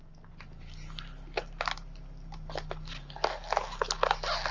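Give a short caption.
Car tyre rolling slowly over objects and crushing them one after another.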